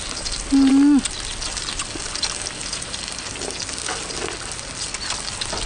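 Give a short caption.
Beef sizzling and crackling in a dome grill pan over a portable gas stove: a steady hiss scattered with small sharp clicks.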